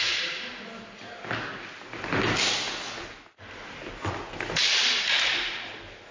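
Sticks striking in stick-fight sparring: several sharp hits of stick on stick, gloves or mask, each ringing briefly in the hall.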